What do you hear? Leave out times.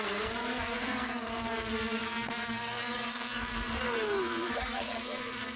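Quadcopter drone's propellers humming overhead.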